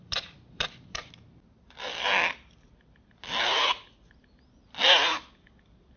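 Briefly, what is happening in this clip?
Metal spoon scraping and pressing boiled potato through a fine wire-mesh sieve: a long run of quick scraping clicks.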